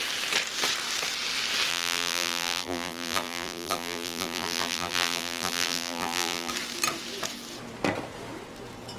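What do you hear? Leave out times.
Food sizzling loudly on a flat iron teppan griddle, with metal spatulas scraping and clicking against the plate.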